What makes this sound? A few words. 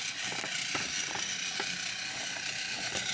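toy train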